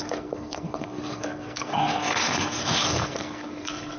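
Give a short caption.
Close-miked eating: chewing and crunching of crispy fried chicken neck and rice.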